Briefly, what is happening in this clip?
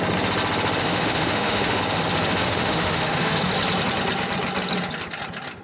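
Wood-Mizer LT10 sawmill's small gasoline engine running steadily.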